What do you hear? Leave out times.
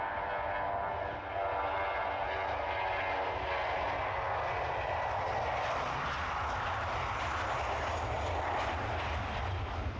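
Airbus A320's twin jet engines at takeoff thrust.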